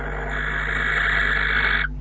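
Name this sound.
barn owl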